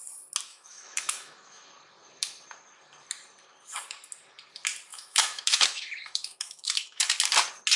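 Thin plastic protective film crackling and crinkling as it is peeled off a smartphone's glossy back and handled, with a dense run of loud crackles from about three and a half seconds in that cuts off suddenly near the end.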